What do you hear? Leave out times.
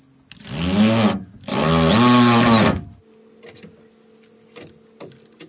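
Small electric power tool run in two short bursts, its motor whine rising and falling in pitch each time. Faint scattered light taps follow over a low steady hum.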